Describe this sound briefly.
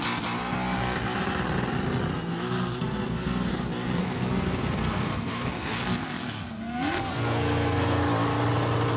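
Burnout car's engine revving hard while its rear tyres spin and smoke, with a heavy rushing tyre noise over the engine.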